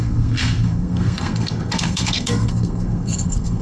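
Small scattered clicks and scratches from handling, with a quick run of clicks about two seconds in, over a steady low hum.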